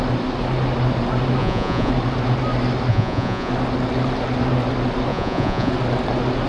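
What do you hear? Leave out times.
Steady low mechanical hum that holds at an even pitch throughout, with indistinct voices in the background.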